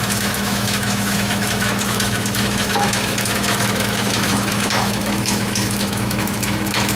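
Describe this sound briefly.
Gasoline dribbling from a clear fuel line into an aluminium foil pan: a faint, irregular patter with scattered small ticks, over a steady low hum. The flow keeps going with a new vented fuel cap on the tank, a sign that the tank is now venting properly.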